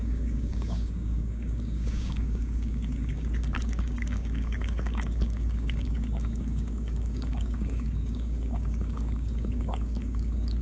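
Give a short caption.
Cats eating dry kibble from a plastic bowl: scattered small crunching clicks over a steady low hum.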